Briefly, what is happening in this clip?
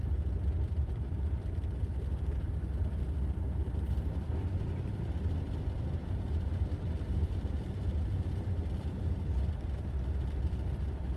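Steady low engine and road rumble heard from inside a slowly moving vehicle.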